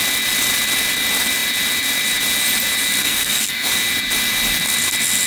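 Fine wet-and-dry abrasive paper rubbed back and forth over the rusty steel plate of a Sandvik hand saw, wet with mineral spirits: a steady scratchy hiss with a brief break about three and a half seconds in and a few light clicks near the end.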